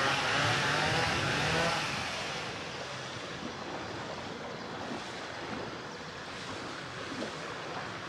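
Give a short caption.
Boat under way on calm water: a steady wash of water and motor noise.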